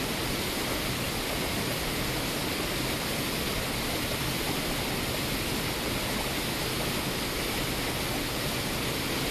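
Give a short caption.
Water rushing steadily over rocky falls and rapids: an even, unbroken rush with no changes.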